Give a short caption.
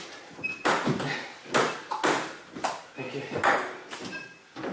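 Table tennis rallies: the celluloid-type ball clicking off the bats and the table in quick, irregular runs, with short breaks between points. Voices are heard now and then.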